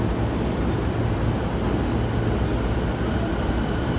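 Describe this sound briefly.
JR East 209 series electric train moving past.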